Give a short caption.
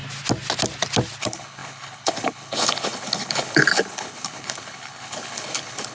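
Small Fiskars hatchet chopping at a thin branch laid on a wooden chopping block: a long series of sharp knocks, coming in quick runs of several strikes with short pauses between.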